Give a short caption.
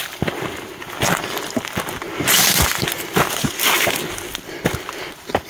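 Footsteps crunching over dry gravelly dirt and through dry brush, with scattered twig and brush crackles and a few faint words.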